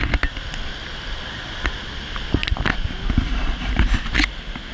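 Outdoor city-alley background: a steady low rumble with scattered sharp clicks and knocks at irregular intervals.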